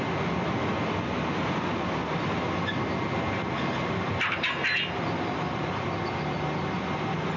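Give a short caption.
Sand barge's unloading machinery running steadily and loudly as its hold is emptied of sand, a dense rumble and hiss with a few held tones.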